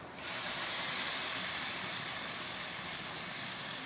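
Frying onions and spices in oil in a hot nonstick kadai start to sizzle suddenly about half a second in, as a wet paste of ground tomato and roasted gram goes into the pan, then hold a steady sizzle.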